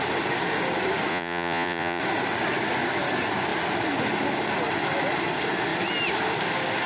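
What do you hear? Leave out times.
Fountain water jets spraying and falling back into a pool, a steady rushing splash.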